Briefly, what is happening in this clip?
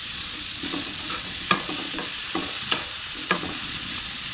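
Wooden spatula stirring and scraping grated coconut and chopped vegetables in a non-stick frying pan, over a steady sizzle of frying. Frequent light clicks and scrapes of the spatula on the pan.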